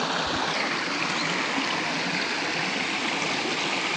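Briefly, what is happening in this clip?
Shallow forest stream running over rocks, a steady rush of water.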